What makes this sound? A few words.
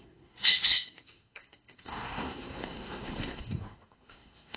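parrot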